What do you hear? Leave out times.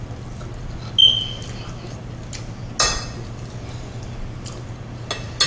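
Forks clicking and clinking against plates as food is cut and eaten: a few sharp clicks.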